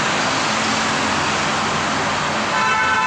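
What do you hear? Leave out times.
Steady road and tyre noise of a vehicle driving through a road tunnel, heard from inside the cabin.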